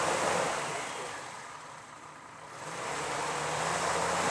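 Off-road Jeep Wrangler YJ's engine running under load as it crawls over uneven ground, its low drone under a heavy rushing noise; the sound drops away about two seconds in and builds back up.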